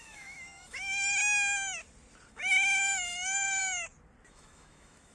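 A calico cat meowing: a short, softer meow near the start, then two long, loud meows.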